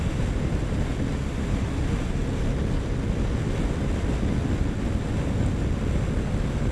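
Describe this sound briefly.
Steady roar of wind and engine noise from a Bajaj Dominar 400's single-cylinder engine ridden flat out at about 145 km/h. Wind rushes over the microphone, with the engine's drone underneath.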